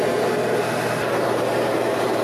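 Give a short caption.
Cabin drone of a Diamond DA40 single-engine light aircraft in cruise: steady piston-engine and propeller hum mixed with airflow noise, heard inside the cockpit.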